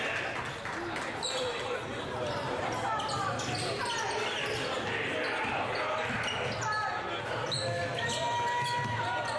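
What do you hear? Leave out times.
A basketball bouncing on a hardwood gym floor amid the echoing voices of players and spectators during live play.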